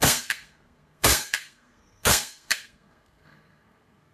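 G&P custom VFC H&K 416C airsoft rifle firing three semi-auto shots about a second apart, each shot followed a fraction of a second later by a softer second crack.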